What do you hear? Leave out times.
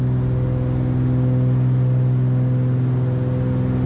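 Cessna 310's twin six-cylinder piston engines and propellers at climb power, heard from inside the cockpit. A steady low drone with a slow rise and fall.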